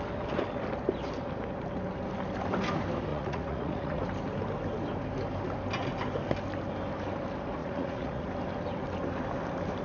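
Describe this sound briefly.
Cable wakeboard tow system running, a constant thin whine over wind and water noise, with a few short sharp clicks.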